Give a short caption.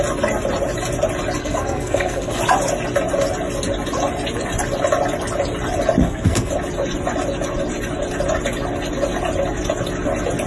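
Steady running-water noise, with a few sharp knocks.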